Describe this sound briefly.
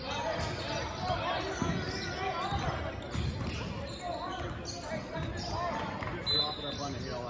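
A basketball bouncing on a hardwood court amid indistinct players' voices and calls, echoing in a large gym hall.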